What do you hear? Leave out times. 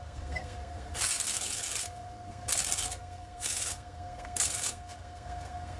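Gas MIG (wire-feed) welder stitch-welding a car's steel body panel, its arc crackling in about five short bursts.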